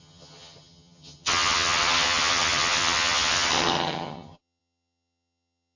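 A short-barreled AR-15 in .223 with a 6.5-inch barrel and its flash hider removed, firing rapidly in an indoor range with cinder-block walls. The shots run together into one very loud continuous blast that starts suddenly about a second in and lasts about two and a half seconds before fading out.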